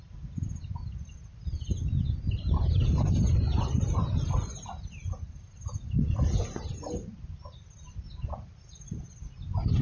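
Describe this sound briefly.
Chickens clucking softly here and there, with a high repeated chirping above.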